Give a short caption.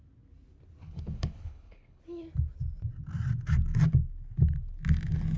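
Yellow bell pepper being pulled apart by hand right at the microphone: crisp cracking and tearing of the flesh with rubbing and scraping.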